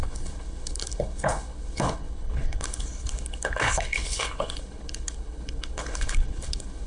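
Tissue paper and packaging rustling and crinkling as items are lifted out of a gift box, with a series of sharp taps as small cardboard lipstick boxes are set down on a hard tabletop.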